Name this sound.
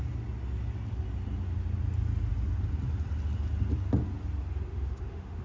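phone repair handling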